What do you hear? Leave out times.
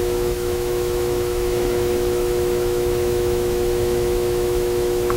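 A faint, steady hum made of two held tones, unchanging throughout.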